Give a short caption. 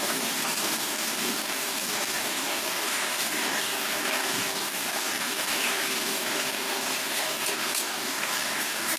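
A knife cutting roast pork on a wooden chopping block, with scattered sharp knocks of the blade against the wood.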